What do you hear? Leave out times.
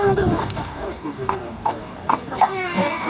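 Voices speaking and calling out in short bursts, with a few sharp clicks among them, over steady background noise.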